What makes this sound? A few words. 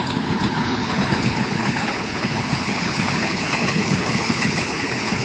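train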